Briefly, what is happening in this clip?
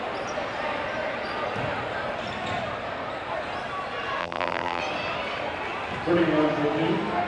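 Basketball game in a gym: a ball dribbled on a hardwood court over crowd noise.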